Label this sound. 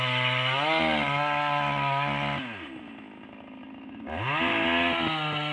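chainsaw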